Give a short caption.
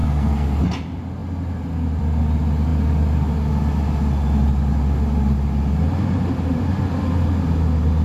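JCB crawler excavator's diesel engine running steadily under load as the machine travels on its tracks.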